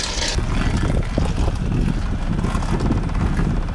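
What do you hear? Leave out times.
Wind buffeting the microphone aboard a small sailboat, with its motor running underneath.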